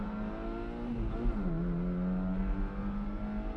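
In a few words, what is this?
car engine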